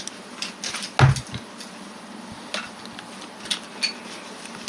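Paper craft pieces handled and pressed onto an album page: faint taps and light paper rustles, with one short, louder sound about a second in.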